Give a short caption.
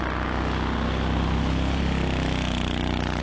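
Classic racing car engines running hard under acceleration up a hill, passing one after another.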